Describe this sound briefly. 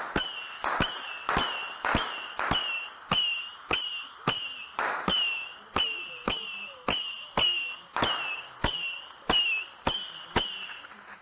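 Fuse of a 100-shot Saturn missile battery hissing.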